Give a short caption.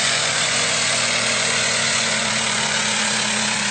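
Pulling tractor's engine running loud and steady under power, its pitch held nearly constant, with a dense hiss of noise over it.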